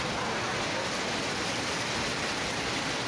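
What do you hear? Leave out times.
Heavy rain pouring steadily onto corrugated metal roofing and leaves, a constant even rush.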